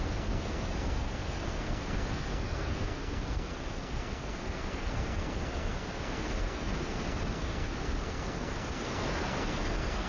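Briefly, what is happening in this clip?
Ocean surf washing in, with wind buffeting the microphone: a steady rushing noise with a heavy low rumble.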